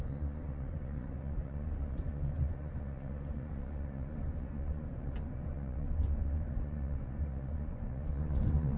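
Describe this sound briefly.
Road and tyre noise heard inside the cabin of a 2018 Tesla Model 3 cruising at about 40 mph: a steady low rumble that swells briefly a few times, with no whistle or whine in it.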